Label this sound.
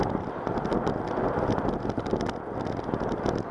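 wind noise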